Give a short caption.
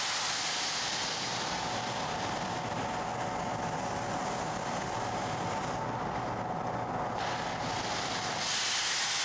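Sandblasting nozzle spraying crushed-glass abrasive onto a wheel rim: a loud, steady hiss.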